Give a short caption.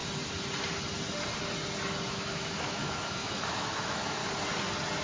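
Steady running noise of a wood sanding line for chair parts: machine motors and dust-extraction suction with a constant hum. A few short sharp knocks stand out over it.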